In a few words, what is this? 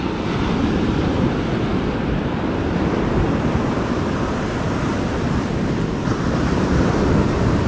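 ocean waves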